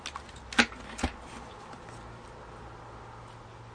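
Handling of a ring-binder cash wallet with plastic pockets: a few sharp clicks and taps in the first second and a half, the loudest a little under a second in, then only a faint low hum.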